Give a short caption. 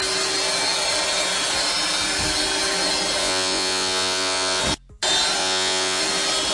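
Upright carpet-cleaning extractor's vacuum motor running loud and steady with a hum beneath it, sucking flood water out of a soaked carpet.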